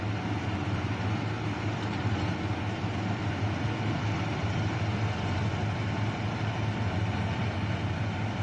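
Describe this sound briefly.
Combine harvester with an attached straw baler running under load while harvesting rice: a steady engine hum over the dense mechanical noise of the threshing and baling gear.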